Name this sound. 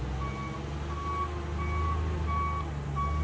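dump truck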